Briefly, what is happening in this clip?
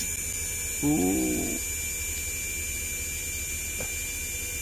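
Small electric hydraulic pump running steadily with a low hum and a high whine, pressurising a rebuilt HWH slide-out cylinder on a bench test so that its rod extends.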